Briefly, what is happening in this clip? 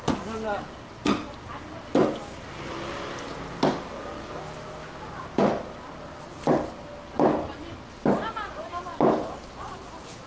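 A broad cleaver-like knife chopping through a giant stingray's cartilage and into the cutting board.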